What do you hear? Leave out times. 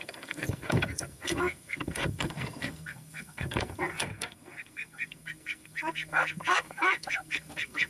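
Ducks calling repeatedly.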